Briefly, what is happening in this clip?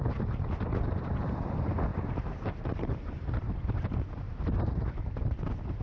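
Wind buffeting the microphone as a Scott E-Genius electric mountain bike rides fast over rough trail, with a constant rumble and frequent quick knocks and rattles from the bike over the bumps.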